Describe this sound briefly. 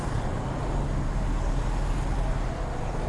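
A moving bus heard from its roof: a steady, loud low rumble of engine, road and wind.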